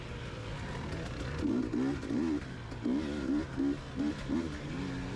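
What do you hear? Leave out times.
Racing dirt bike engine under hard throttle.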